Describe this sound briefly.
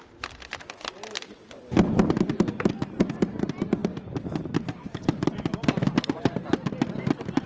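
Children beating tapetanes, the black cylindrical Holy Week drums of Medina de Rioseco, with wooden sticks. A few scattered taps.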